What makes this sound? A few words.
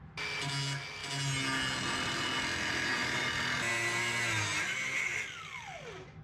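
angle grinder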